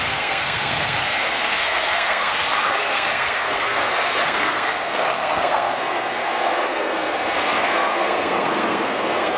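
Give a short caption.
Jet noise from F/A-18C Hornets taking off in turn, their twin turbofan engines at takeoff power: loud and continuous.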